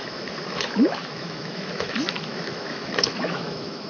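Topwater lure being worked across the lake surface: three short rising bloops, about a second apart, with small clicks, over a steady high hiss.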